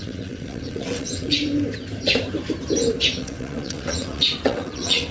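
Doves cooing repeatedly, with small birds chirping over them.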